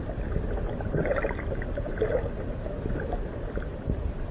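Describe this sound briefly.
Water heard through a submerged camera.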